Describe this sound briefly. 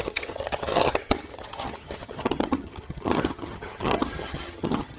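Frost-coated frozen ice balls being bitten and chewed close to the mouth: a rapid, irregular run of crisp crunches as the ice and its coat of freezer frost break up between the teeth.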